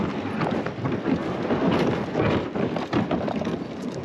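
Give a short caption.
Loaded fishing kayak's hull dragged over a creek gravel bar: a loud, continuous grinding crunch of stones scraping and clattering under the hull, starting abruptly and rising and falling as it is pulled along.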